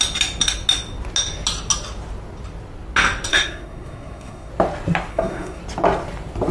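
Quick run of ringing metallic clinks and taps as roasted cashews are scraped and tapped off a small bowl into the pan. From about five seconds in, softer scraping strokes follow as a wooden spatula stirs the thick semolina kesari in the pan.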